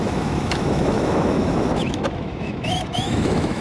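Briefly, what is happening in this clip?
On-board sound of a Tamiya TA-05 IFS RC car with a 540 electric motor: rough rumble of the tyres and chassis on the court surface.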